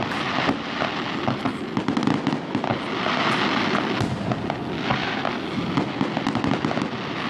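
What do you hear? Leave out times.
Aerial fireworks shells bursting in rapid succession: many sharp bangs close together.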